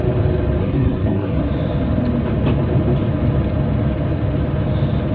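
Cabin sound of a Scania K94IB coach on the move: its rear-mounted nine-litre five-cylinder diesel and road noise make a steady low rumble. A single light click or rattle from the bodywork comes about two and a half seconds in, typical of this aging coach rattling over bumps.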